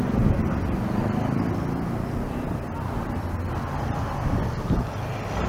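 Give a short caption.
Street traffic.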